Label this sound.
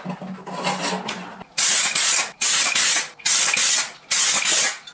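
spray can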